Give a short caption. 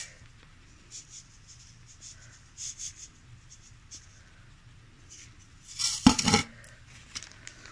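Plastic sheet protector and damp paper tissue being handled.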